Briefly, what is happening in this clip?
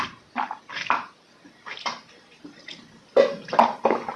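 A person gulping down a drink in one long chug from a large glass.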